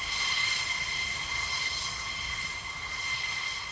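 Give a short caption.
F-16 jet engines running at idle on the ramp: a steady high turbine whine over a low rumble. The mix changes abruptly several times.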